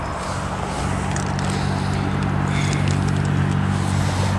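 Steady low drone of vehicle traffic on a road, swelling louder from about a second in, with a brief rustle at the start.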